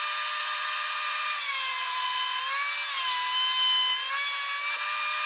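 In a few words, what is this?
planer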